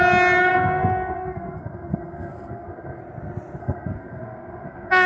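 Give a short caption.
2ES5K "Ermak" electric locomotive horn sounding two long blasts on one steady note.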